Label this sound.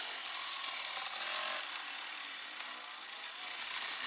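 dirt bike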